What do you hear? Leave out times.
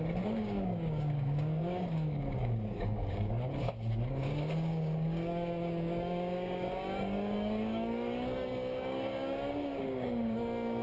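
Honda Civic rally car's B20 four-cylinder engine heard from inside the cabin, driven hard. Its pitch climbs and drops again and again as it revs up through the gears and falls back.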